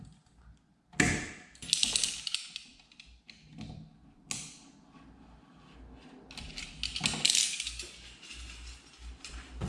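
Side cutters snipping through sheathed electrical house-wiring cable with one sharp snap about a second in, followed by crackling and rustling as the cut cable and tool are handled, another click, and a knock near the end.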